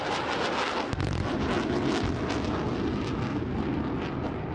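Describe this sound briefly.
F-14D Tomcat's twin GE F110-400 engines running in afterburner on a low pass, with a crackling roar.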